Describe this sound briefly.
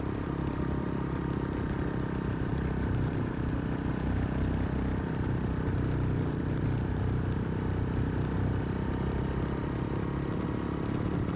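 Motorcycle engine running at a steady speed while under way, with wind and road noise.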